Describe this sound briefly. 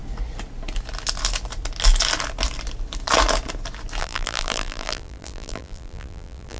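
Foil trading-card pack wrappers being torn open and crinkled by hand, in irregular sharp crackles and rips.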